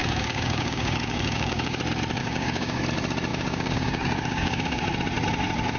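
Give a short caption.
Freshly rebuilt small motorcycle engine idling steadily with a rapid, even putter. It is running on a substitute carburetor fitted because its own carburetor was overflowing.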